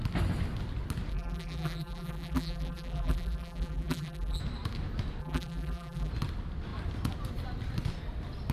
Banyan Ave., National Taiwan University - Bird and Basketball sounds
At the university, Next to the stadium, Chirp, Bicycle sound, Basketball court